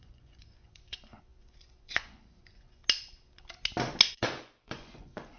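Ratcheting pipe cutter being squeezed through a braided rubber oil hose, giving a string of sharp clicks and snips that come closer together and louder in the second half as the blade cuts through.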